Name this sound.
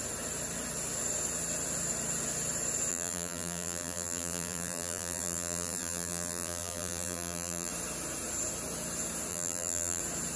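bandsaw sawmill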